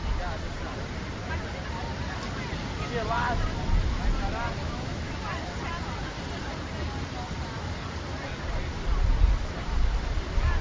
Ipanema, RJ. - Dois de Fevereiro
- Ipanema, Rio de Janeiro, Brazil, February 2013